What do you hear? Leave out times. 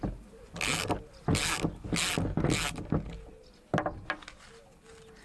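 A ratchet wrench with a socket working the hub bolt of a car air-conditioning compressor's clutch.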